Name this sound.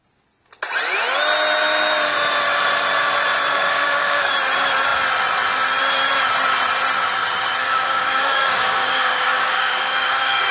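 chainsaw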